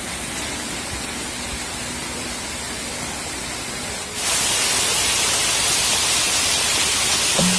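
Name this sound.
fish splashing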